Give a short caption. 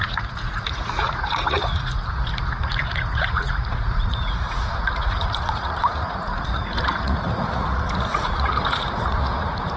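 Kayak paddling: the paddle dipping and dripping water, with scattered clicks and knocks, over a steady low rumble.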